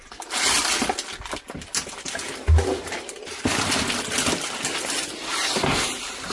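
Footsteps and rustling as someone picks their way over a floor strewn with papers and debris, with three heavy thuds, the loudest about a third of the way in.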